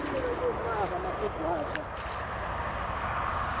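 A steady low rumble and hiss, with short, broken voice sounds from a man and a single faint click about two seconds in.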